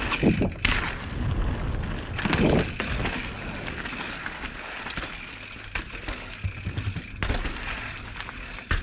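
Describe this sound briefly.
Mountain bike descending a dirt singletrack trail, heard from a camera on the rider: tyres rolling over packed dirt and roots, with many sharp knocks and rattles from the bike over bumps, over a low rumble of wind on the microphone.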